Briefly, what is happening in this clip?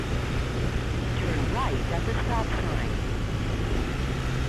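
BMW R1200RS boxer-twin engine running under way, heard from the rider's seat over wind and tyre noise.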